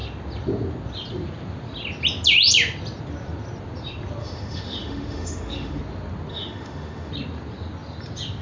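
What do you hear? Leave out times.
Caged greyish saltator (pepitero gris, the 'picahueso') singing hard.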